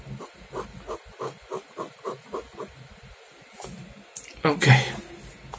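Ballpoint pen drawing on paper: a quick run of short scratching strokes, about three or four a second. About five seconds in comes a brief, louder sound.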